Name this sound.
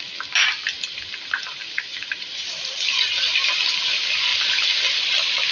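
frying food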